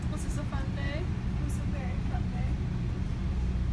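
Interior of a moving passenger train car: the train's steady low rumble, with faint talking over it.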